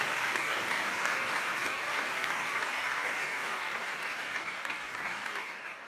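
Audience applauding, a dense run of hand claps that dies away near the end.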